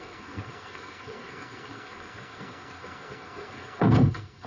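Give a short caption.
Shallow stream running over rocks, a steady rushing.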